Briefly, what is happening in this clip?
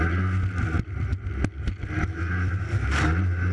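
Racing jet ski engine running hard at high revs.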